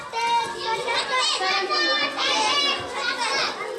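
Many children's voices at once, talking and calling out over one another.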